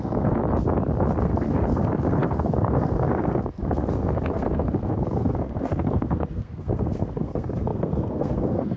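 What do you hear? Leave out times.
Wind buffeting the microphone.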